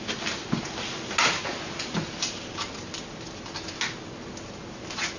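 Light handling sounds of a paper or cardboard record mailer being opened: scattered soft clicks, taps and rustles, with one sharper click about a second in.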